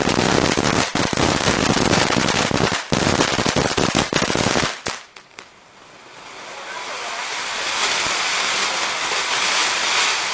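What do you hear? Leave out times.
Ground fountain fireworks spraying sparks.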